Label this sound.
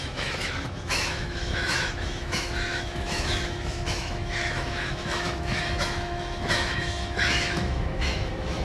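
breathing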